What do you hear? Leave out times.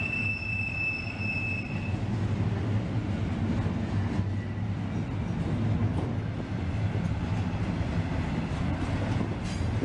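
Double-stack container train's well cars rolling past: a steady rumble of wheels on rail.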